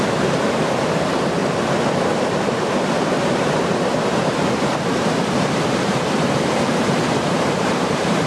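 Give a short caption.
Steady rushing of a fast-flowing stream over rocks, an even, unbroken wash of water noise.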